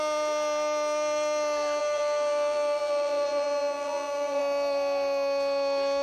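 A radio football commentator's goal cry, 'Gol', held as one long, steady note to call a goal just scored.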